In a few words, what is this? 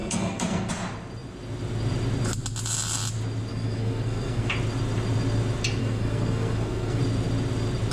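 metalworking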